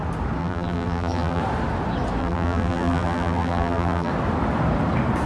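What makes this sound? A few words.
traffic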